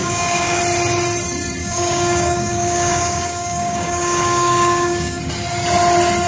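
Stone CNC router's spindle running with a steady high whine as its bit engraves marble, with a hiss of cutting over it.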